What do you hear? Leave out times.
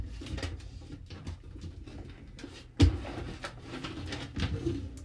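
Irregular knocks and crunches as a large green iguana bites and chews carrot pieces on a wooden shelf, his jaws bumping the board; his mouth is deformed by metabolic bone disease, so he struggles with the last pieces. A low steady hum sits underneath.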